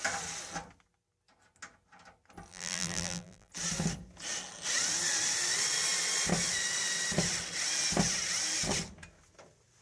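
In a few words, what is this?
power drill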